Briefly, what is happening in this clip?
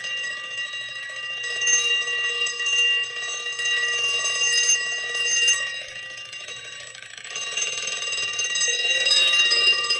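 1964 Westclox Big Ben wind-up alarm clock ringing its bell alarm.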